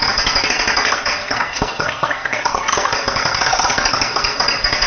Castlecomer Discovery Centre, Kilkenny, Ireland
Bats feasting on river midgets, Soprano Pipstrelles, Daubentons Bats etc...